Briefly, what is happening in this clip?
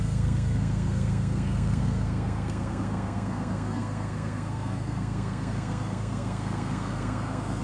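Honda Accord Euro R's K20A 2.0-litre four-cylinder idling steadily through a Mugen titanium muffler, a low, even exhaust note.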